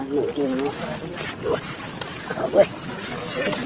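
Macaque calls: wavering cries in the first second, then several short sharp calls, the loudest about three seconds in.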